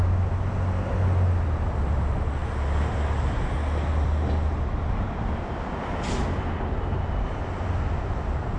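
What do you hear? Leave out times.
Steady city street traffic.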